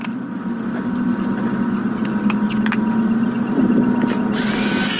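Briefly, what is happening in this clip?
Angle grinder cutting into a steel bar in short bursts.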